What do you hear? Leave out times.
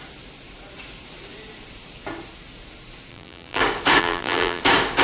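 A nylon spatula stirring masala in a non-stick frying pan over a faint sizzle.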